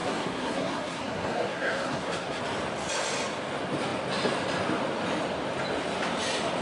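Covered hopper wagons of a freight train rolling past close by on a steep upgrade: a steady rumble and clatter of steel wheels on the rails, with short bursts of high-pitched wheel noise about three times.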